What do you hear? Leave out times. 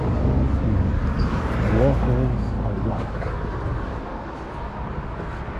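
Road traffic passing: cars go by one after another, each swelling and fading.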